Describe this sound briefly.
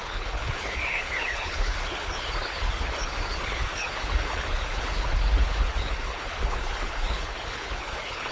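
A shallow river running over a flat rock shelf, a steady rush of water, with low rumbling wind buffets on the microphone. A few short bird chirps come and go above it.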